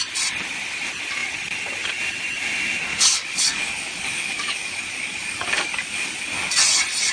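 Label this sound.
power tool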